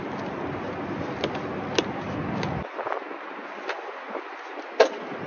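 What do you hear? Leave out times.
Scattered sharp knocks and clicks of someone climbing and handling things in a convertible's rear seat area, over steady outdoor background noise.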